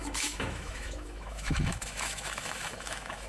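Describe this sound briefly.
Coarse salt tipped from a plastic spoon into a plastic hatching bottle.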